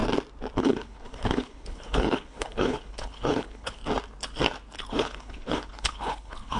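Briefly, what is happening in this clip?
Puffed corn crisp bar being bitten and chewed: a steady run of crisp crunches, bite after bite.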